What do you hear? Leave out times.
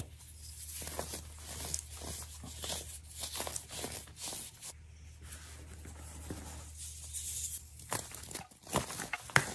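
Hands crumbling and squeezing dry, crumbly coloured powder blocks.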